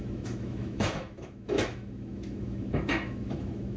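Household knocks and bumps in a kitchen: a sharp, loud knock about a second in, a softer bump just under a second later, and another knock near the end, over a steady low hum.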